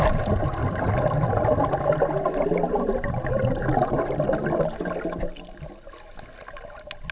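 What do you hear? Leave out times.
Sea water sloshing and gurgling, muffled as heard by a camera held underwater.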